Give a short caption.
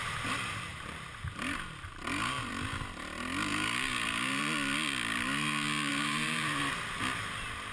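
Dirt bike engine revving up and falling back over and over as the rider opens and closes the throttle around the track, heard close up from a camera mounted on the bike.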